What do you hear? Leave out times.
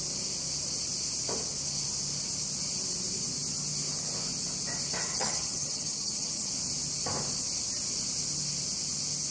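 Steady high-pitched chorus of cicadas in summer heat, unbroken throughout, over a faint low hum.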